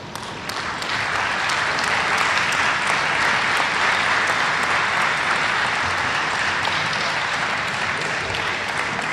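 Audience applauding, a dense patter of clapping that swells about half a second in and then holds steady.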